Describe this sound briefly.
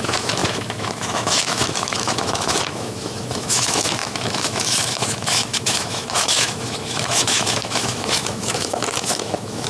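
Thin Bible pages turned by hand near a pulpit microphone: a long run of papery rustles and quick flicks, coming in bursts as page after page is leafed over.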